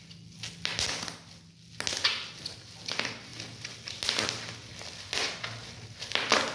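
Plastic bubble wrap squeezed and twisted by hand, crinkling, with many sharp, irregular pops and crackles as the bubbles burst.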